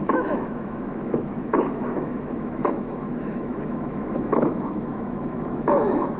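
Tennis rally: a ball struck back and forth by rackets, giving sharp hits about every second and a half, with a fainter bounce between two of them, over a steady background noise.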